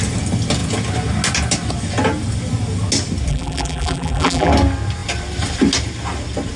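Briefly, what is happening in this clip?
Scattered clicks and soft knocks of cooked idlis and their cloth-lined steamer plates being handled and lifted from large steaming pots, over a steady low rumble.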